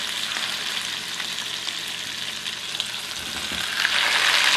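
Ribeye steaks sizzling in hot olive oil in a frying pan on a high burner, a steady hissing sizzle that grows louder about four seconds in as a second steak is laid into the pan.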